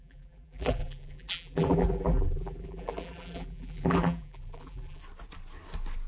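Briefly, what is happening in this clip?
Plastic shrink wrap being torn and crinkled off a cardboard box of trading cards, in irregular bursts, with knocks and scrapes as the box is handled and opened.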